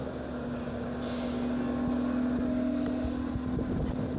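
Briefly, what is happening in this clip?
Steady engine rumble.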